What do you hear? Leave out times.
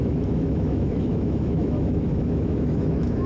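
Steady jet engine and airflow noise heard inside the cabin of an Airbus A319 in flight, with a few faint clicks.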